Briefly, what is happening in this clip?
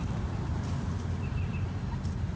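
Outdoor ambience.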